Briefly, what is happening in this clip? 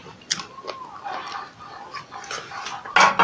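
Eating sounds at close range: chewing, and fingers tearing pork rib meat and tapping on a plate, a scatter of small clicks and taps.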